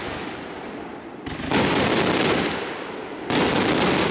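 Funke Fermata 100A firework cake firing: shells burst about every two seconds, each starting suddenly and going on as a dense crackle for a second or two.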